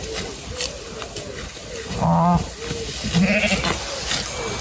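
Zwartbles sheep bleating: one loud, wavering bleat about two seconds in, then a second, quieter bleat about a second later. Faint clicks of ewes tearing grass run underneath.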